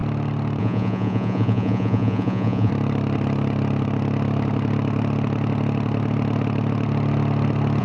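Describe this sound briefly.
2021 Husqvarna 701 Supermoto's single-cylinder four-stroke engine running under way through a Wings aftermarket exhaust with baffle and spark arrestor. The engine note is mostly steady.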